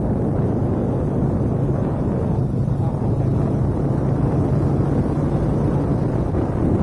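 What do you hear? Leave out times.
Vehicle driving along a road: steady engine and road noise with a low hum, and wind rushing over the microphone.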